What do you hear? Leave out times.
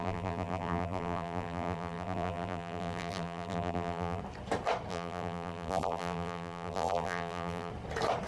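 Kitchen knife chopping vegetables, cucumber among them, on a plastic cutting board.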